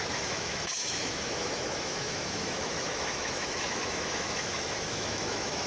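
Heavy rain falling in a steady hiss, with one short sharp burst about a second in.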